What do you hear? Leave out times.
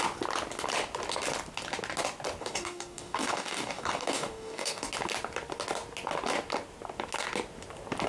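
Plastic biscuit packet being crinkled and squeezed in the hands: dense, rapid crackling that goes on with only brief lulls.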